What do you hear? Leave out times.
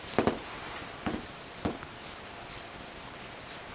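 A puppy wriggling and pawing at plush toys in a fabric dog bed makes a few short, soft rustles and bumps.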